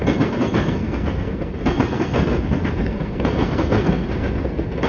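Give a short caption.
Freight train cars passing: the steady rumble of steel wheels on the rails, with a fast run of clickety-clack from the wheels over the rail joints.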